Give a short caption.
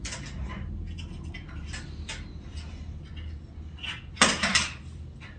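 Toy cars and a plastic toy car carrier truck handled on a wooden floor: scattered clicks and scraping.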